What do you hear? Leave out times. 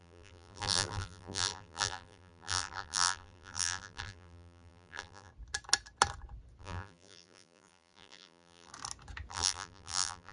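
Small hand socket ratchet clicking in quick runs of clicks with short pauses, as the three bolts holding a Ford alternator's housing together are backed out.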